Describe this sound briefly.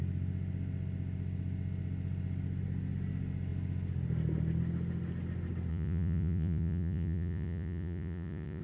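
Iseki TL2500 tractor's small diesel engine running.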